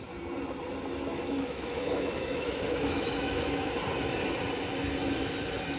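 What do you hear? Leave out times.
Melbourne Metro X'Trapolis electric suburban train passing close by: wheels running on the rails and a steady motor hum.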